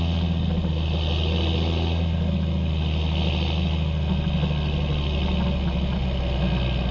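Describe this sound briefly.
John Deere 6820 tractor's six-cylinder diesel engine running steadily, a low even drone with a hiss above it.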